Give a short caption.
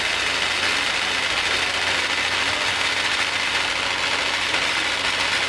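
Scale-model wood chipper running steadily, its cutter shredding branches and blowing a stream of chips into the trailer, with a constant loud rattling hiss over a low hum.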